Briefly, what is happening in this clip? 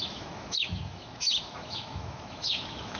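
A small bird chirping over and over.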